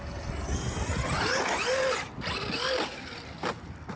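Traxxas Maxx RC monster truck driven hard. Its electric motor whines, rising and falling with the throttle, over tire noise, with two loud sharp hits about a second and a half apart.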